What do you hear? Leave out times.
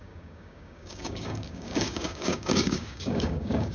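A cardboard parts box being cut and torn open with a utility knife.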